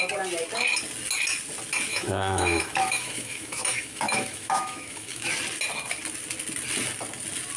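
Fried rice sizzling in a wok while a spatula stirs and scrapes it, with irregular scrapes and clinks against the pan. There is a short low hum about two seconds in.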